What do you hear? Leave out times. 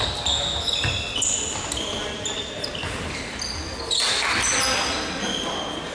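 Basketball shoes squeaking on a hardwood gym floor, many short high squeaks one after another, with knocks and voices echoing in the large hall.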